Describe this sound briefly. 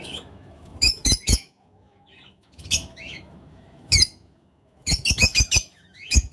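Caged lovebirds chirping and screeching in short, shrill bouts of rapid calls.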